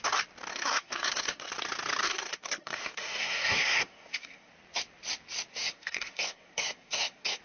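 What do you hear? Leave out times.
Hand-sanding a plastic telephone part.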